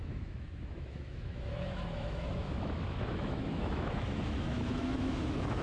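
Motorcycle engine running hard under acceleration, its note rising through the middle, buried in heavy wind rush on the microphone.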